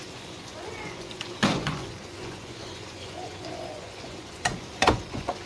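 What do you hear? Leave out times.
Rain falling steadily, an even patter of drops on leaves and grass.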